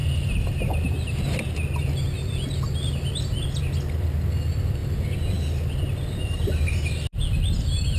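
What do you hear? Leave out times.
Birds calling and chirping in the trees around the water.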